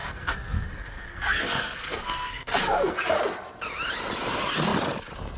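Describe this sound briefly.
Arrma Talion RC buggy's electric brushless motor revving in short bursts, its whine sweeping up and down in pitch, mixed with rough scraping noise.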